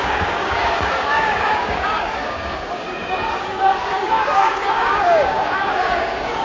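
Boxing arena crowd: a steady hubbub of many voices shouting and calling out at once, with a couple of brief thumps around the middle.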